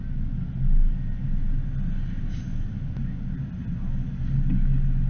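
Fox-body Mustang's 5.0 V8 running at low speed in slow street traffic, a steady low engine note with a swell about half a second in. A brief hiss comes about two seconds in.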